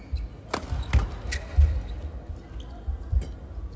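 Badminton rally: several sharp racket strikes on the shuttlecock, the loudest about half a second in and near the end, with short squeaks of court shoes on the mat near the start and about three and a half seconds in, and low thuds of footfalls.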